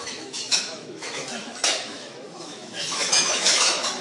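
Crowd commotion in a large hall: voices mixed with sharp clinks and clattering knocks, growing denser and louder for about a second near the end.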